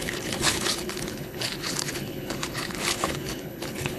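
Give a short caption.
Paper instruction sheet and thin plastic-and-paper packaging wrap crinkling and rustling as they are unfolded and handled, in fits and starts.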